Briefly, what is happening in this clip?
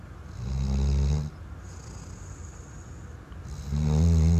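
A sleeping Weimaraner snoring.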